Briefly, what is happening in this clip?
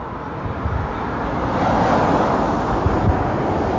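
A road vehicle passing by.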